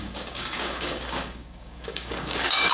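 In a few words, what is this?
newspaper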